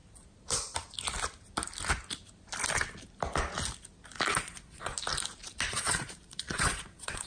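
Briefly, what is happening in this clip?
Glossy slime being pulled and squeezed out of plastic containers by hand.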